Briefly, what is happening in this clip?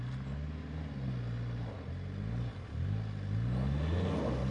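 Hyundai Terracan SUV engine revving up and down under load as it climbs a steep, rutted dirt slope, growing louder as it comes closer.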